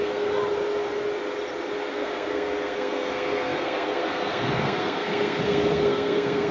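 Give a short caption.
Airbus A340-600's four Rolls-Royce Trent 500 turbofans running at low taxi power as the airliner rolls slowly: a steady jet hum with two held tones.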